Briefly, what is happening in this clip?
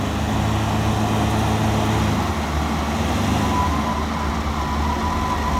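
A Force Gurkha and a Mahindra Thar revving hard against each other in a tug of war.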